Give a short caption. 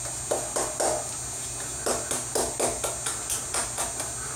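Short scratchy strokes of a RazoRock Teck II safety razor cutting through lathered stubble, in quick runs of several passes with pauses between them.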